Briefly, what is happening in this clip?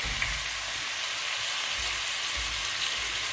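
Raw mutton pieces sizzling in hot oil in a metal pot as they are seared to draw out their water.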